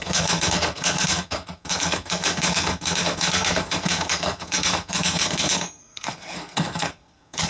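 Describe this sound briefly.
Olivetti Lettera 33 portable manual typewriter being typed on.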